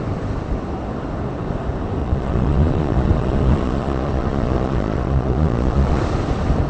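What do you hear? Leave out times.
Sea waves breaking and washing over rocks on a rocky shoreline.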